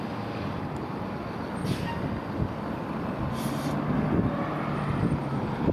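Jet engines of a four-engine widebody airliner on landing approach, a steady rushing noise that slowly grows louder as the plane nears touchdown.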